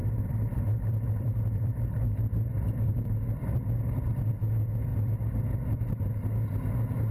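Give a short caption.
Steady, loud low rumble of a bicycle riding on wet city streets, picked up through a handlebar-mounted GoPro Hero 2 in its waterproof housing, with the noise of surrounding car traffic mixed in.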